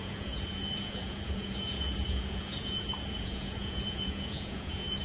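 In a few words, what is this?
insect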